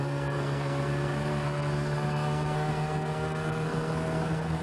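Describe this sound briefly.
Open-wheel race car engine running hard, heard from on board the car, its pitch climbing steadily under acceleration.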